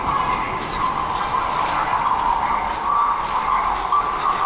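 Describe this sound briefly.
Ambience of a large tiled underground concourse.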